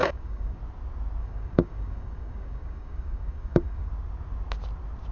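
Light clinks and knocks of serving spoons against ceramic plates and dishes as food is served at a dining table, about five separate taps, a couple of them briefly ringing, over a low steady hum.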